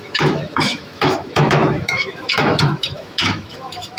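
Metal utensils chopping and scraping shaved shawarma chicken on a steel tray: quick, irregular metallic clacks, about three a second.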